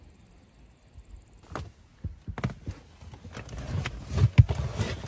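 Footsteps walking over grass and pavement, with irregular bumps and rustle from a handheld phone. The steps start after a quiet couple of seconds and grow louder near the end.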